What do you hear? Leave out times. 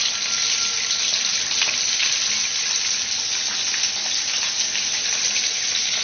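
Gurami fish frying in a wok of oil and soy-sauce seasoning, a steady sizzling hiss, with a metal spatula stirring in the pan.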